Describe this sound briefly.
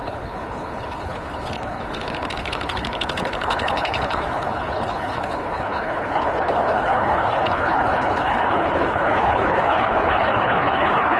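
Airbus A380's four Engine Alliance GP7200 turbofans on final approach: a steady jet rush that grows louder as the airliner comes nearer.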